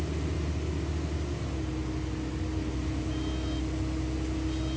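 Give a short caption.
Inside a LiAZ-6213.65 articulated city bus on the move: a steady low engine and road rumble.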